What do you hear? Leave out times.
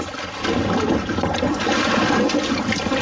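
Sea water splashing and sloshing against the side of an inflatable boat as a wetsuited diver moves in the water beside it and heaves himself onto the pontoon, with irregular knocks and splashes.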